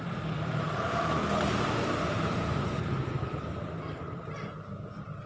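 Traffic noise from a passing road vehicle, swelling to a peak about one and a half seconds in and then slowly fading, over a low steady engine hum.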